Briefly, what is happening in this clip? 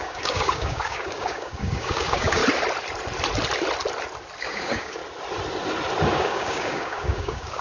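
Elephants splashing and wallowing in a waterhole, with wind buffeting the microphone in uneven gusts.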